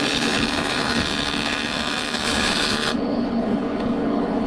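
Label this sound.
TIG welder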